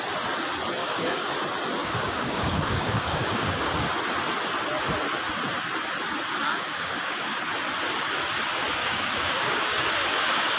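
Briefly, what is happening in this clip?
Steady rushing noise of sea wind and surf on a beach.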